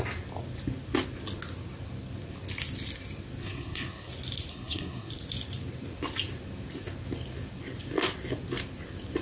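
Flaky puff-pastry burekas being torn apart and chewed close to the microphone: scattered soft crackles and mouth sounds, with one sharp crunch about seven and a half seconds in, over a low steady hum.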